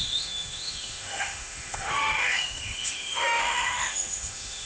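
Two animal calls, each about half a second long, one about two seconds in and the other about three and a half seconds in, with thin high chirps like birdsong around them.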